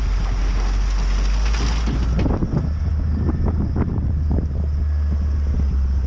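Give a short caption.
Volvo L60E wheel loader's diesel engine running and revving up and down as the loader manoeuvres.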